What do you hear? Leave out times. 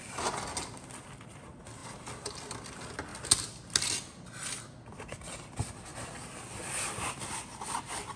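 Rustling and crinkling of clear plastic parts bags and paper as hands unpack a plastic model kit from its cardboard box.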